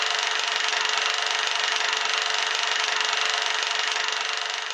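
A steady hiss of static-like noise with a fine, rapid crackling grain. It fades out near the end.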